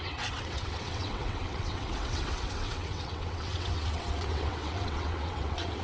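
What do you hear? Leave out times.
Small, gentle sea waves lapping and splashing among shore rocks, with wind rumbling on the microphone.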